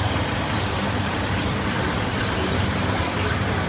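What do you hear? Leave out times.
Saltwater aquarium running: water trickling and air bubbling from the airstones over a steady low hum of pumps.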